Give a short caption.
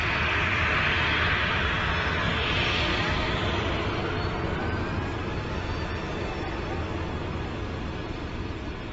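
Distant jet engines of a Boeing 737-800 on the runway.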